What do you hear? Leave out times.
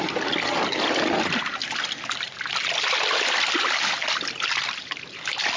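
Water splashing and trickling and wet mud squelching as the waterlogged mud beside a boat hull is dug and levered with a bar, with scattered small knocks.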